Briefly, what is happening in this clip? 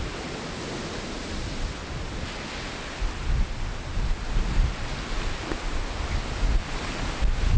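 Strong wind rushing steadily and buffeting the microphone.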